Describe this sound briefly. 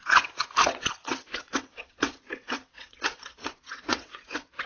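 A person chewing and biting raw seafood close to the microphone, mukbang ASMR style.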